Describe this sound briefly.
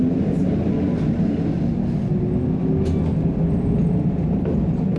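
Ride inside a ZiU-682G trolleybus.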